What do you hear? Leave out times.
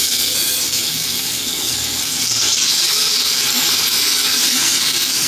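Wheat-flour and jaggery batter sizzling in hot oil in an iron kadhai.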